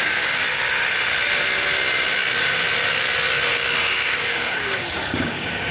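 Handheld power grinder running steadily with a high whine, then switched off and winding down in a falling whine about four and a half seconds in, followed by a click and a light knock.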